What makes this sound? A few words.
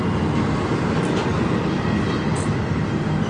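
freight train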